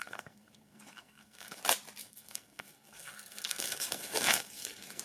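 Plastic shrink-wrap film being torn open and peeled off a CD digipack: irregular crinkling and crackling, with a sharp crackle about two seconds in and a denser, louder stretch of crinkling near the end.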